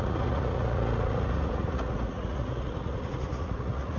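Yamaha R15 V4's 155 cc single-cylinder engine running under way. Its steady low note fades about two seconds in and picks up again near the end.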